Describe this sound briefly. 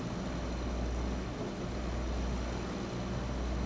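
Catamaran's engines running steadily under way, a low drone.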